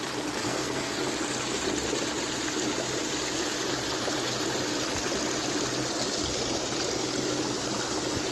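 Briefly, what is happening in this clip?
Water pouring steadily over a low concrete weir into a churning, foaming pool.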